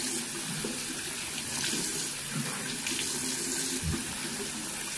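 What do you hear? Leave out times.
Bathroom sink tap running steadily while water is scooped and splashed onto the face by hand to rinse off soap, with irregular splashes over the flow.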